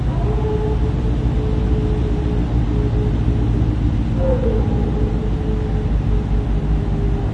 Recording of late night ambience in the suburbs, featuring distant cars, sirens, dogs and some wind through the trees.
This one feels ominous and vaguely unsafe, with a howling dog and distant revving car.
Recorded in Brisbane, Australia with a BP4025 microphone and ZOOM F6 floating-point recorder.